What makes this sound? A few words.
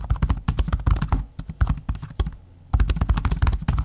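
laptop keyboard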